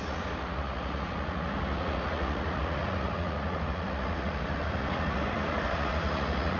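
Diesel shunting locomotive running steadily as it hauls a train of car-transporter wagons past, its engine hum and the rumble of the train growing slowly louder as it approaches.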